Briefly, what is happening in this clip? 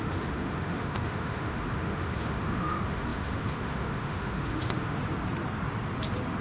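Open-air ambience with a steady faint hiss and scattered tiny high-pitched chirps.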